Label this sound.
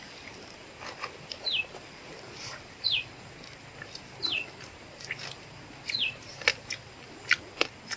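fruit peeling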